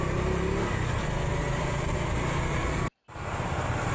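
Kawasaki Z125's small single-cylinder engine running, heard as a steady low drone of engine and road noise. The sound cuts out completely for a moment about three seconds in, then comes back.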